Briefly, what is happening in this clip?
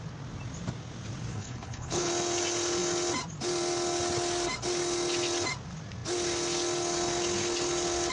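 Electric pressure washer running and spraying water: a steady motor whine over the hiss of the jet. It cuts off and restarts abruptly several times as the trigger is released and squeezed.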